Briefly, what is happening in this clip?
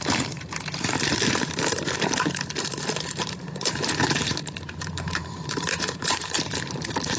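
Plastic wrapping crinkling and rustling.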